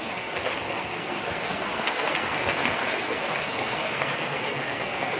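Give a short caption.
Shallow stream running steadily over rocks, a constant rush of water.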